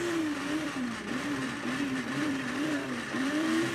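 Electric pressure cooker venting steam: a loud, steady hiss with a low whistle that wavers slowly up and down in pitch.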